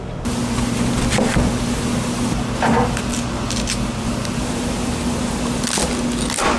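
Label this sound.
knife chopping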